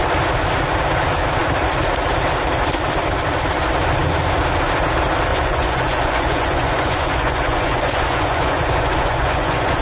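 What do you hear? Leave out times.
Snowstorm ambience: a steady hiss of wind and blowing snow, with faint scattered clicks throughout.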